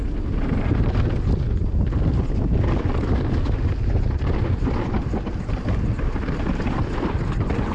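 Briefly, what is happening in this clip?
Wind buffeting a chest-mounted camera's microphone as a downhill mountain bike descends at speed, with steady tyre noise on dirt and frequent knocks and rattles from the bike over rough ground.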